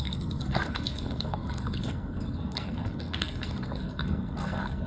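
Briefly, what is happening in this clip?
Domestic duck dabbling its bill through water in a glass bowl of chopped tomato and spinach as it feeds: a steady run of quick, irregular wet clicks, drips and slurps.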